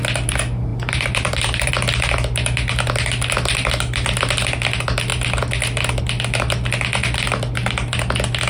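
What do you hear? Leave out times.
Fast, continuous typing on an Akko Alice Pro mechanical keyboard with factory-lubed Gateron Baby Kangaroo tactile switches, a polycarbonate plate and PBT cherry-profile keycaps, a sound the uploader calls thocky and marbly.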